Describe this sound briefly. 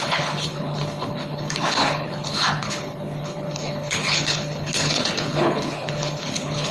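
A small cardboard carton being opened by hand and a foil blister strip of softgel capsules taken out, turned over and set down: scattered rustles and sharp clicks.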